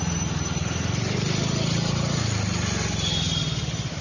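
Street traffic: the steady low engine rumble of nearby motorcycles and cars.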